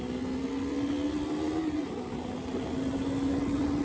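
Motorcycle engine pulling under acceleration, its pitch climbing slowly, dipping about halfway through as it changes gear and then climbing again.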